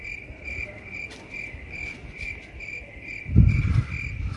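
Insect chirping steadily at a high pitch, about two chirps a second. A brief low rumble of wind or handling on the microphone comes about three and a half seconds in.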